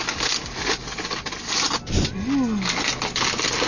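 Foil snack bag of steak-flavored Cheetos crinkling and rustling as chips are taken out and crunched, with a dull thump about two seconds in.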